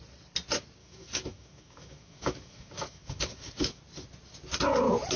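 Scattered, irregular light clicks and taps of hard plastic and metal parts as a printed Greg's extruder is handled and its stepper motor mount is tightened.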